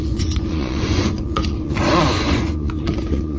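Nylon harness straps of a Doona infant car seat rustling and scraping against the seat's fabric and frame as they are pulled through by hand, in uneven spells, with a sharp tick nearly one and a half seconds in.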